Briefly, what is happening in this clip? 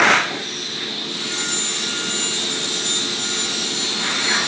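Sharp wooden knocks and thuds as large paper-covered fusuma panels with wooden frames are handled and stood against a wall. They come in quick groups of two to four, over a faint steady hum.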